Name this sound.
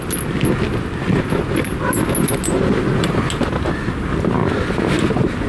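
tyre chain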